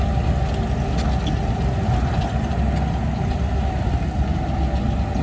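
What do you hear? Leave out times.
Bulldozer's diesel engine running steadily at a constant pitch, with a few faint sharp clicks over it.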